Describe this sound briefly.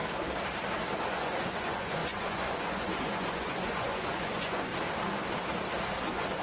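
Rain falling steadily on a corrugated metal roof, a loud, even hiss.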